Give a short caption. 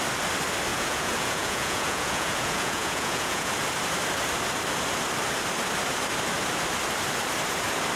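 Huka Falls on the Waikato River: a large volume of water pouring over the falls and churning in the turbulent basin below, a loud, steady, unbroken rush.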